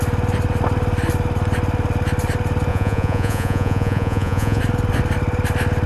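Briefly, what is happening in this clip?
Jawa 42 2.1 single-cylinder motorcycle engine running steadily under way on a rocky dirt track, with scattered sharp clicks and knocks from stones and gravel under the tyres.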